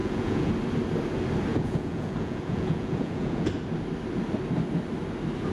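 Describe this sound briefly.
R142 subway car running at speed, heard from inside the car: a steady low rumble of wheels on rail, with a few sharp clicks.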